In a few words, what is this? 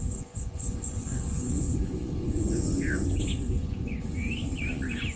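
bird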